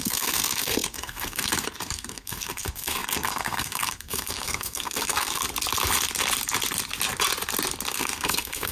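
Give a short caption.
A cardboard trading-card blaster box is torn open and plastic card-pack wrappers are ripped and crinkled by hand. The crackling and tearing comes in spells.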